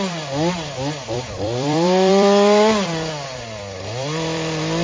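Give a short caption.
Stihl two-stroke chainsaw at full throttle, cutting into a thick wooden slab.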